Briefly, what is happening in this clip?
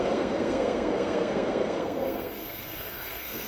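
SBB double-deck intercity train pulling away and slowly receding.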